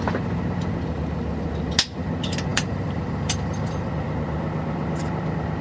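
Bus engine running steadily, heard from inside the passenger cabin, with a sharp click about two seconds in and a few small ticks after it.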